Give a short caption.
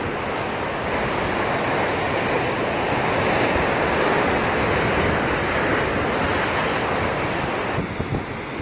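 Rough sea surging and breaking over rocks along a rocky shore: a steady rush of surf.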